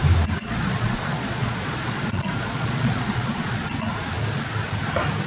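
Computer mouse button clicking, faint: three clicks about two seconds apart, each a quick double tick of press and release, and a fainter click about five seconds in.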